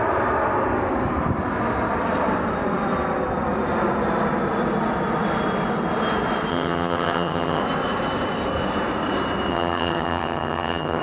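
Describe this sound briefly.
Airbus A220-300 airliner on final approach, its Pratt & Whitney PW1500G geared turbofan engines running at approach power with gear down.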